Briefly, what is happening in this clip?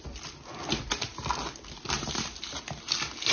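Clear plastic shrink wrap being pulled off an Apple TV 4K box and crumpled by hand: crinkling and crackling.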